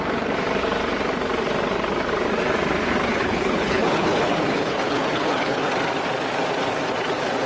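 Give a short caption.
A large engine running steadily and loudly, with a constant drone of several held pitches over a rushing noise.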